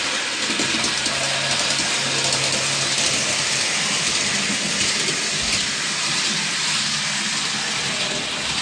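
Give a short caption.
N-scale model train running along the track: a steady rolling hiss of the wheels on the rails with a low motor hum.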